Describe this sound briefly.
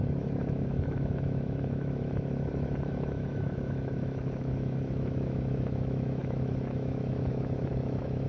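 Bajaj Pulsar NS200's single-cylinder engine running steadily at cruising speed, about 40 km/h, heard from the rider's seat.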